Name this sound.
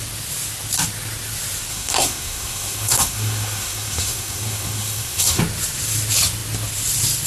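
slime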